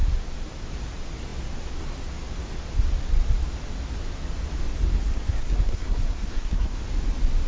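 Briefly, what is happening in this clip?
Latex-gloved hands moving close to a binaural microphone.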